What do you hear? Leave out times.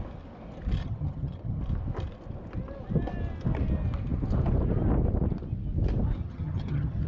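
Stunt scooter rolling over a concrete skatepark. The wheels make a continuous rough rumble, with repeated sharp knocks and clacks as it rides over transitions and lands.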